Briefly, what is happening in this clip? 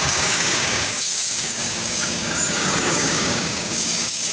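Rebar mesh welding machine running: a steady hiss with a dense, rapid clatter from its row of pneumatic welding heads.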